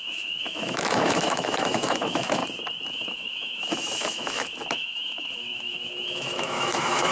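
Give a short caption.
Hands handling a monofilm windsurf sail and its mast and luff sleeve: scattered clicks and knocks.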